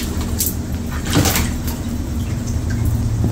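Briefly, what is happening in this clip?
Water splashing and dripping as a grey butcherbird bathes in a birdbath under a garden sprinkler.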